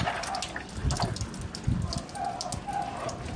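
Water filling a homemade water-filter jar from a tap-fed hose, trickling with irregular drips and small splashes. The water is leaking at a threaded joint that needs more thread-seal tape.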